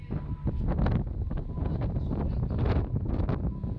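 Wind buffeting the microphone, a loud low rumble that gusts up and down.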